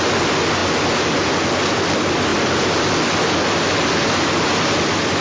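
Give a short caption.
Loud, steady rush of seawater churned along a moving ship's hull.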